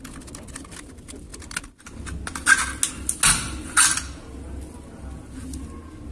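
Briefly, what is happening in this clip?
Pliers and hands working thin rusty sheet metal, bending open crimped tabs and pulling the parts apart: scattered sharp metallic clicks and scrapes.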